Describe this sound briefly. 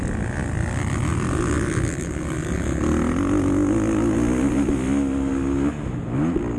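Motocross bike engine at race pace, its pitch climbing and dropping back again and again as the rider revs through the gears and rolls off the throttle.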